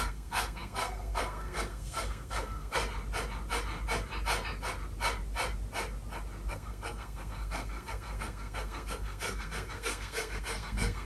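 Kapalabhati breathing: a fast, even run of short, forceful exhalations, about three a second, each puff of air pressed out by a pump of the belly. Faint throughout.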